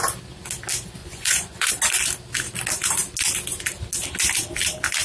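Plastic packet crinkling in many short, irregular crackles as it is squeezed and shaken to tip powder into a steel bowl.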